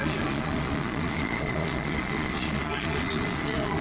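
Steady low rumble of a moving vehicle, with faint, indistinct voices and a thin steady high tone above it.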